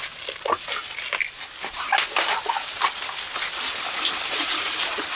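Soil and dried cow-dung mix being poured from a woven sack into a grow bag: scattered rustling of the sack and patter of falling soil, with one sharper crack about one and a half seconds in.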